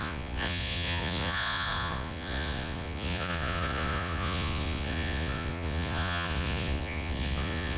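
A woman in labour breathing hard, with heavy, noisy breaths and gasps that come in surges about every two seconds.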